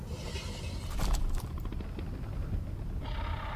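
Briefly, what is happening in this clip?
Deep, steady rumbling growl of the dragon Vermithor.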